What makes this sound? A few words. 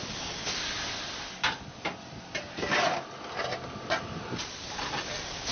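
steam locomotive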